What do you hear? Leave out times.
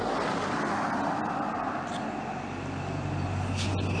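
Road traffic: cars driving past on a bridge road over a steady rushing background.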